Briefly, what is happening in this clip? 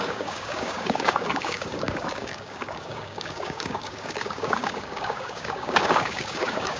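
Small sea waves lapping and splashing against shoreline rocks, an irregular sloshing with no steady rhythm.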